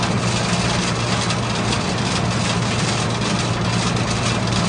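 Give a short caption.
1972 Lasko Model 4700 20-inch box fan running: a steady rush of air from the spinning blades over a low, even motor hum.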